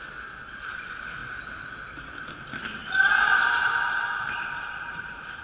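Sounds of indoor play on a wooden sports-hall court: footfalls and thuds on the floor, with a loud sudden sound about three seconds in that rings on and fades slowly in the echoing hall, over a steady high hum.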